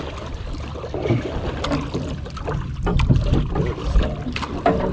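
Water sloshing and wind around a small wooden outrigger boat drifting at sea, with scattered small knocks and clicks from the boat and tackle.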